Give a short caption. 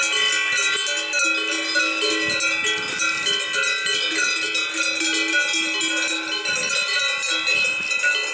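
Many cowbells on a trotting herd of cows clanging all together, a dense, continuous jangle of overlapping ringing tones.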